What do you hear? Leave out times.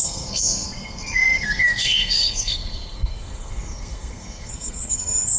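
Several songbirds singing and calling.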